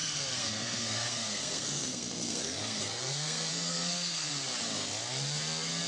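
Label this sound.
gas drill engine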